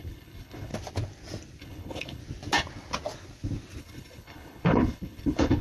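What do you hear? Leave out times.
Hand-work at a wooden board.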